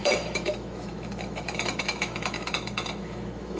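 Soaked water-gel polymer crystals poured from a glass jar into a glass vase: a sharp glass clink about a third of half a second in, then a quick run of small clicks and clinks for a couple of seconds as the beads slide in against the glass.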